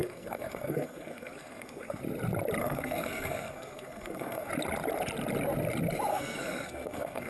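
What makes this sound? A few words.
scuba bubbles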